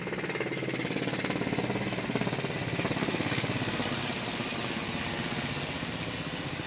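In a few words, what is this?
helicopter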